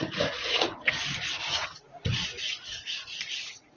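Dish-washing scrub sponge, loaded with oil and toothpaste, rubbed back and forth over the black enamelled body and bed of a Singer sewing machine to clean off dirt. It makes a run of rasping scrubbing strokes, with a low bump a little past the middle.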